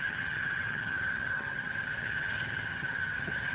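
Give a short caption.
Riding gloves being pulled on: soft rustles and a couple of faint knocks, over a steady high-pitched whine that holds the same pitch throughout.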